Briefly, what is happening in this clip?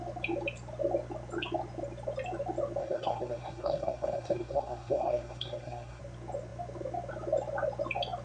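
Aquarium water bubbling and gurgling steadily, with small pops, over a low steady hum.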